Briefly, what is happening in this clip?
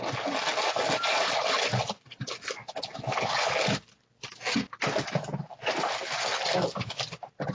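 Plastic shrink wrap crinkling and tearing as it is stripped off a cardboard trading-card box, in irregular bursts with short pauses, along with the cardboard lid being opened and the foil packs inside handled.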